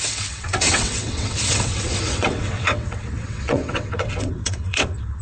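Rustling and scattered light clicks and knocks of someone working in close quarters under a forage harvester among its hydraulic hose fittings, with one sharper tap about four and a half seconds in. A faint low steady hum runs underneath.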